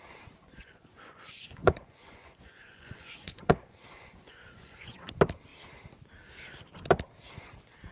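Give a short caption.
Hammer blows on the top of a large wooden fence post, a string of sharp knocks.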